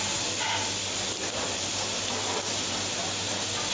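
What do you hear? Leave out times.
Pork loin steaks sizzling steadily on a hot ridged grill pan.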